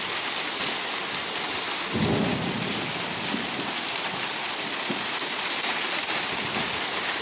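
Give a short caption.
Steady heavy rain falling on a concrete driveway and lawn.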